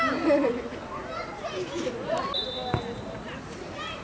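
Players and onlookers calling out across a football pitch. About two and a half seconds in comes a short, steady, high referee's whistle blast, and half a second later a single thud of the football being kicked.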